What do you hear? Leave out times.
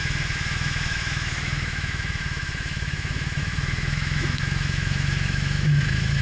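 Triumph Rocket III motorcycle's 2.3-litre inline three-cylinder engine idling steadily.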